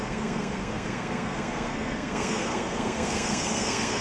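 Railway station platform din, with the steady hum of trains and machinery. A hiss joins about halfway through.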